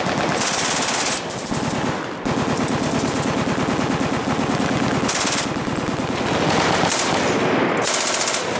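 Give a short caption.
Machine guns firing long, rapid bursts of automatic fire, one run after another with short breaks.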